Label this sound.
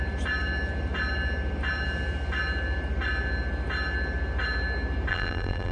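locomotive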